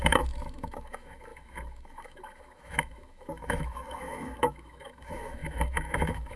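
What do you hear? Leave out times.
Water slapping and sloshing against the hull of a small sailing dinghy under way, with wind buffeting the microphone. Several sharp knocks come through.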